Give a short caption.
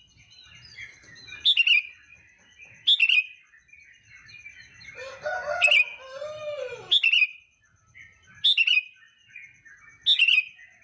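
Sooty-headed bulbul (kutilang) calls.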